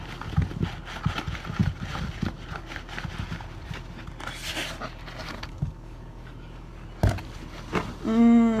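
Sliced apples tumbling out of a plastic container into a pie crust in a glass pie dish, a run of soft knocks and clatters, then apple slices spread by hand. A single sharp knock comes about six and a half seconds in, and a short voice sound lasting about a second near the end.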